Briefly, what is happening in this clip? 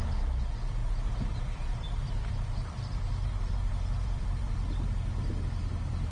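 Chevrolet C7 Corvette Stingray's V8 driving along, a steady rumble of engine, tyres and wind.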